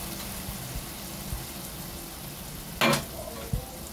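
Liver and peppers frying in a pan, sizzling faintly as a steady low hiss. A single sharp knock about three seconds in.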